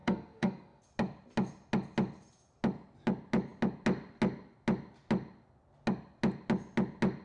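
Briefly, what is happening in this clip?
Paintless dent repair tap-down tool struck with a hammer against a car body panel.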